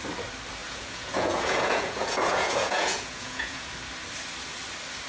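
Vegetables sizzling in a frying pan, with a clatter of pots and utensils for about two seconds starting about a second in, including two sharp clanks.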